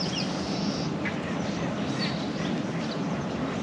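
Birds calling: a quick series of high, falling notes near the start, then a few single calls, over a steady low hum.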